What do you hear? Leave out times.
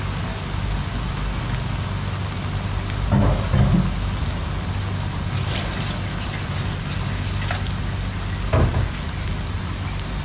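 Onion pakkavada (pakoda) fritters deep-frying in hot oil in a pan: a steady bubbling sizzle with scattered small crackles and pops.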